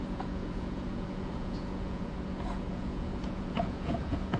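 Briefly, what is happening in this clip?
A steady low hum.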